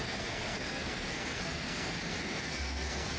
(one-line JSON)
{"title": "Minnie Ha Ha Park, Sunset Hills, Missouri, USA - Minnie Ha Ha", "date": "2020-09-05 14:24:00", "description": "Ambient sounds from field below Missouri Route 30 Highway Bridge crossing Meramec River", "latitude": "38.52", "longitude": "-90.43", "altitude": "120", "timezone": "America/Chicago"}